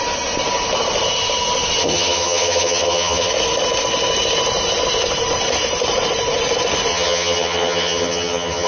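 Small electric motor of a DIY LEGO-compatible monorail engine, run from a 9 V battery, whirring steadily with a constant whine as it drives along the toothed monorail track, with irregular light clicks and rattles from the drive.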